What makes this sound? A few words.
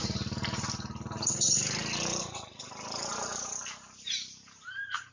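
motorcycle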